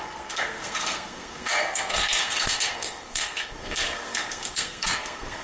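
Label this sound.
parrot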